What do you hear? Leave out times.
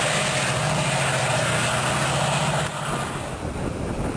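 Metra commuter train of bilevel gallery coaches rolling past at close range, its wheels rumbling and clicking over the rails and interlocking.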